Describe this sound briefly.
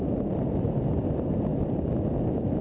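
Wind rushing over the camera's microphone while skiing fast downhill.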